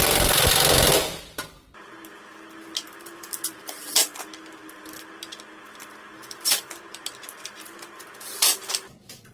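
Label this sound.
impact wrench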